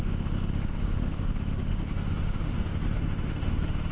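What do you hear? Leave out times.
Harley-Davidson Dyna Fat Bob's V-twin engine running steadily at cruising speed, with road and wind noise.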